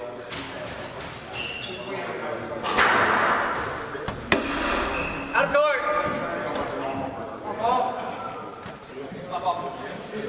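Squash play in a glass-walled court echoing through the hall: sharp knocks of the ball off racket and walls. A sudden burst of noise from the spectators comes about two and a half seconds in and fades, followed by voices calling out.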